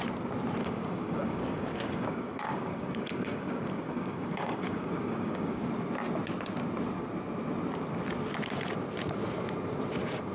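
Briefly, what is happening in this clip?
Scattered small scratches and taps from a marker on a whiteboard and from handling papers, over steady room hiss.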